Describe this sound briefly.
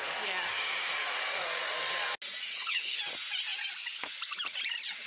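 Handheld ionic hair dryer blowing steadily.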